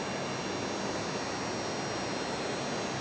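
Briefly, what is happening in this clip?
Steady rushing background noise of a large hangar, even and unchanging, with no engine running.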